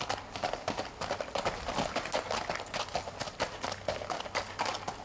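Hoofbeats of a ridden Missouri Fox Trotter filly walking on a hard dirt-and-gravel drive: a steady, even run of hoof strikes, about four a second.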